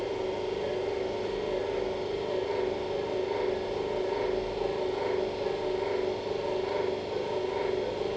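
Steady machine hum of operating-room equipment, with a faint soft pulse repeating about every two-thirds of a second.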